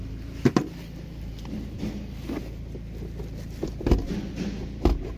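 Scattered knocks and clicks of plastic centre-console trim being handled and worked loose by hand, a few sharp ones about half a second in and several more near the end, over a steady low hum.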